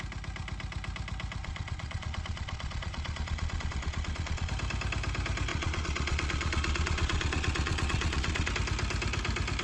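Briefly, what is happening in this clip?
Engine of a saneda, a homemade motorcycle-based farm tractor, running steadily with a rapid, even beat while pulling a groundnut seed drill. It grows gradually louder as the machine comes closer.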